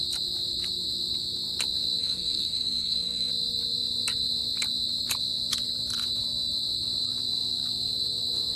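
Steady high-pitched drone of insects in the surrounding forest, unbroken throughout, with a scatter of short soft clicks.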